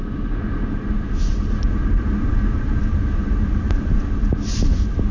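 Steady low rumble of a vehicle in motion, heard from inside a closed cardboard box being carried as a parcel, with a couple of brief soft hisses and small clicks.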